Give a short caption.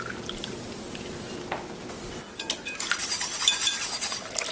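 Meat stock poured from a pot through a wire-mesh sieve into a glass bowl, splashing. Later comes a run of sharp clicks and scrapes as a metal slotted spoon works against the sieve.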